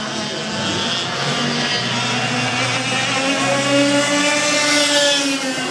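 Several 125cc two-stroke kart engines running together, their overlapping notes rising and falling slowly in pitch, one climbing near the end.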